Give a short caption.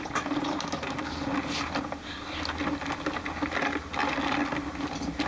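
Crabs' legs and claws clicking and scraping against a plastic basin in shallow water: irregular sharp ticks over a steady low hum.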